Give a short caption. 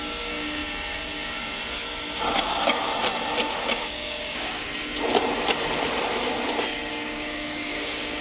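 Friction feeder machine running with a steady motor and roller hum. Over it come about four short stretches of paper rasping and rustling as kraft envelopes are pulled off the stack and slide out onto the conveyor belt, with a few clicks.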